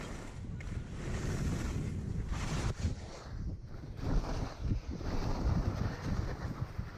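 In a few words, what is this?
wind noise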